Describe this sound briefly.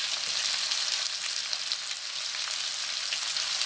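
Chopped red onion and ginger-garlic paste frying in hot ghee in a kadai: a steady sizzle with fine pops.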